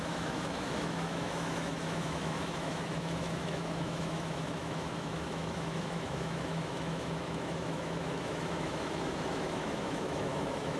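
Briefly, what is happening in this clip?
Diesel engines of heavy trucks running as they pull past slowly one after another, a steady drone throughout.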